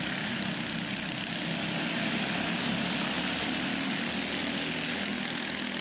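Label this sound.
go-kart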